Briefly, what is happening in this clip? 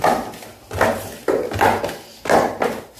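Footsteps in flip-flops on tiled stairs.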